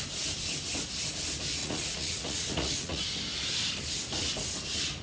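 Whiteboard eraser rubbing across a whiteboard in quick, faint back-and-forth strokes, about four a second.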